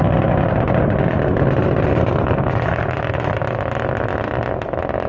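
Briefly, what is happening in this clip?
Falcon 9 rocket's first-stage engines heard from afar during ascent: a loud, continuous rumble with ragged crackling, swelling and easing a little in strength.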